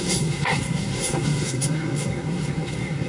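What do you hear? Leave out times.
Spices being ground by hand on a sil batta, a stone rolled and pressed over a flat grinding stone: soft scraping with irregular sharp stone-on-stone knocks.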